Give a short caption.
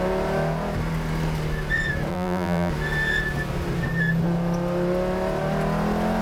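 Audi Sport Quattro S1's turbocharged five-cylinder engine, heard from inside the cabin, pulling hard through the gears.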